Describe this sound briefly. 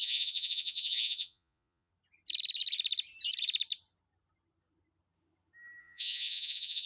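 Female prinia (prenjak) giving its long rattling "tirr" trill over and over.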